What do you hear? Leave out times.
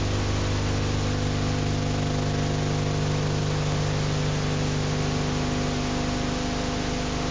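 Steady electrical hum with a layer of hiss, unchanging throughout, with no other sound.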